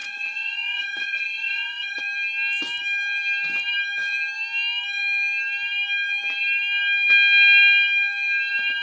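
Fire alarm sounders going off together after a click as the call point is triggered: Roshni sounders play the BS sweep tone, a rising whoop repeating about once a second, over the steady continuous tone of a KAC sounder. Occasional knocks from handling.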